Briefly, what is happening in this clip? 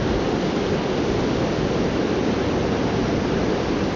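A fast-flowing creek running high over boulders and small rapids: a loud, steady, unbroken rush of water.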